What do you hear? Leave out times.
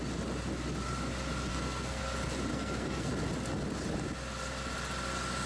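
A motor running steadily, a low hum with a faint high whine held over it, with some wind noise on the microphone.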